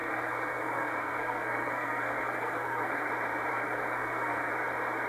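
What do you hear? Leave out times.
Steady hiss of shortwave band noise from a communications receiver tuned to 5058 kHz in CW mode, narrowed by the receiver's filter, over a low steady hum. No Morse keying is heard.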